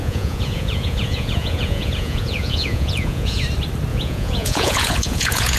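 A hooked fish thrashing at the water's surface, a burst of sharp splashes starting about four and a half seconds in. Before that, a bird chirps rapidly over a low steady rumble.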